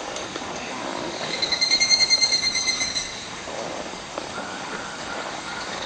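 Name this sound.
animal call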